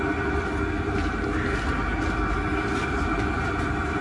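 Chinese 8 kW diesel parking heater running at full power, a steady, unbroken drone with a low rumble.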